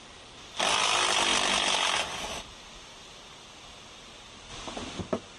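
Handheld power tool running in one burst of about a second and a half on the snowblower's wheel fastener, then tailing off briefly. Two sharp knocks follow near the end.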